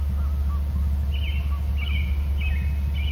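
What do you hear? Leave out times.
A bird calling in two bursts of about four short, high notes each.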